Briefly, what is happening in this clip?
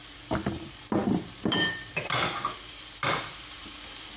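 Meat sizzling in a frying pan while a metal spoon stirs it, clicking and scraping against the pan.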